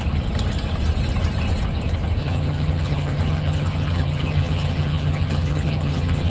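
Steady trickling, splashing water over a low, even rumble.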